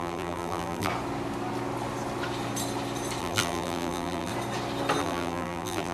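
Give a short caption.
Steady low hum of a fishing vessel's engine and deck machinery.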